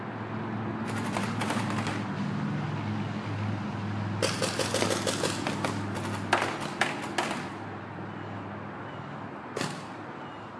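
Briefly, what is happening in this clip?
Paintball markers firing.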